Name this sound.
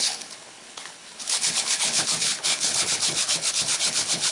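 emery cloth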